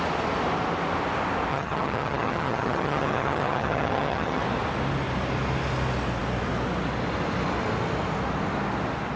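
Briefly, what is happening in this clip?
Busy road traffic: a steady wash of cars, vans and lorries passing, with engine and tyre noise.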